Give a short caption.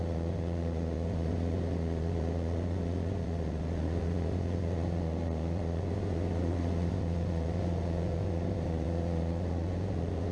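Cessna 172N's four-cylinder Lycoming engine and propeller running steadily at cruise or climb power in flight, a loud even drone.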